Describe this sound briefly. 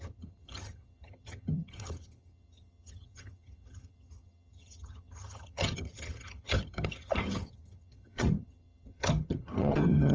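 Slime mixed with clay and foam beads being kneaded and folded by hand, giving irregular sharp pops and crackles as trapped air bursts.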